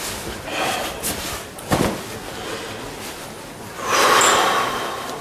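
Fabric rustling and handling noises as a black suit jacket is put on and buttoned. A single sharp knock comes about one and a half seconds in, and a louder rushing noise follows around four seconds in.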